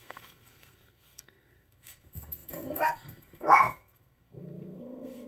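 A household pet calling: two short loud cries a little past halfway, then a steady held pitched call near the end.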